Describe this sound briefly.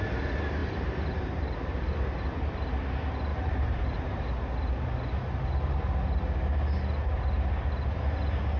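MBTA diesel commuter rail train approaching, a steady low rumble that grows louder as it nears.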